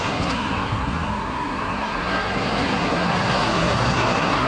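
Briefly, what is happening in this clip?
A convoy of emergency-service vehicles driving past.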